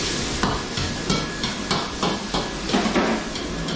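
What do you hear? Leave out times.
Metal ladle knocking and scraping in a wok as food is stir-fried over a steady sizzling hiss.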